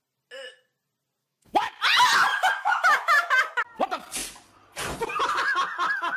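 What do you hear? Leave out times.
People laughing hard in two long loud bursts.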